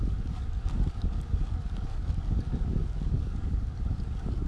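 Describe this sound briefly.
Wind buffeting the microphone of a camera on the handlebars of a Trek 5500 carbon road bike riding at about 14–15 mph. It is a steady, fluttering low rumble of noise.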